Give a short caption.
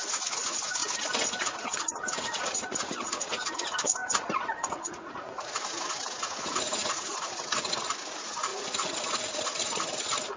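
Sandpaper rasping by hand over a primed Mazda RX-7 bumper in a continuous scratchy hiss, with a few brief pauses as the strokes stop and restart.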